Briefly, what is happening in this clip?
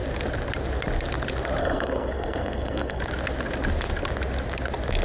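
Steady rain patter with drops tapping sharply close to the microphone, over a low rumble.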